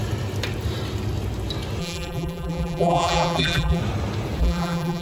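Metal skimmer and ladle setting a braised pork knuckle down on a ceramic plate: a soft thump about three seconds in, followed right after by a couple of sharp metallic clinks against the plate, over a low steady background hum.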